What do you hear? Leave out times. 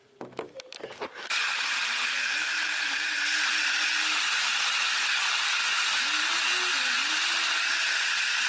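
Bath tap running full into a tub of bubble bath.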